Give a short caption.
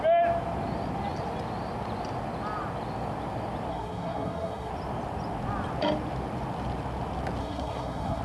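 A recurve bow shot.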